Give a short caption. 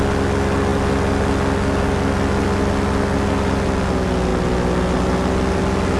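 Engine and propeller of a small aircraft running steadily in cruise flight, a loud continuous drone.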